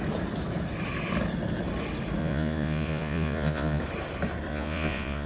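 Steady low rumble and hiss of outdoor ambience, with a few faint clicks in the second half.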